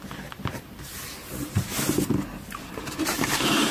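Soft paper handling: hands pressing and smoothing a sheet of paper onto cardstock with light taps, then a longer sliding rustle of card sheets about three seconds in.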